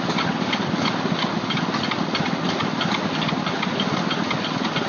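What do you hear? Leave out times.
Antique stationary gas engine running steadily with a rapid, regular clatter as it drives belt-and-pulley machinery.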